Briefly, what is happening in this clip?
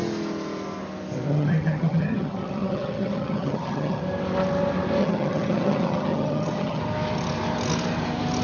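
Several giant-scale RC warbirds with Moki radial engines flying passes. The engine drone rises and falls in pitch as the aircraft come and go.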